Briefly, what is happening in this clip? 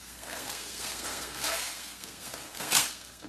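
Clear plastic wrap crinkling and tearing as it is pulled off a stack of foam puzzle play mats, in several irregular crackly bursts.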